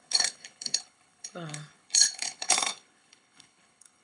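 Small hard makeup containers and tools clinking and clattering as they are handled and set down, in two short bursts about half a second in and again from about two seconds. A brief voiced sound comes between them.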